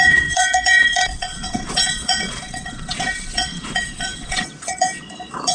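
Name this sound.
cowbell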